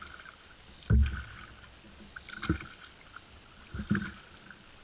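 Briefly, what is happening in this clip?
Kayak paddling: regular soft splashes and drips from the paddle strokes.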